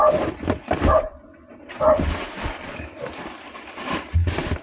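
A dog giving a few short calls near the start, then a steady hiss.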